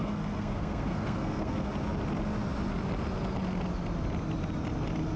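Onboard sound of a turbocharged four-cylinder jet ski on methanol slowing down from about 100 mph: dense wind and water rush with the engine tone sinking slowly in pitch. It cuts off abruptly just before the end.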